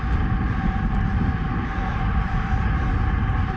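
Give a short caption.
Wind rushing over a handlebar-mounted action camera, with tyre noise from a road bike rolling on Roval Rapide CLX64 deep-section carbon wheels. A steady high hum runs underneath, with a few faint ticks.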